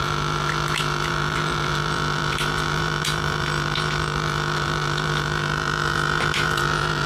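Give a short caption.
Steady electrical hum of several pitches held together, with scattered small clicks and taps as a glue bottle and applicator are handled over the speaker on the workbench.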